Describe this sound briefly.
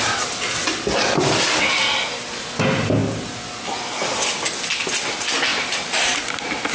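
A steel air tank being handled and set down on a tabletop.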